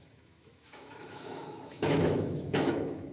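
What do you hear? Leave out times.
Dal going into the pot of hot fried masala, sizzling and hissing, with knocks of a utensil against the pot.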